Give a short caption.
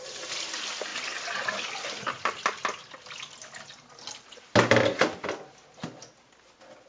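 Water pouring and splashing into a stainless steel sink as soaked acacia flowers are drained in a plastic colander.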